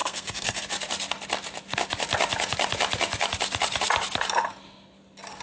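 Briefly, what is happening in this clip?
Cucumber being grated on a handheld metal grater.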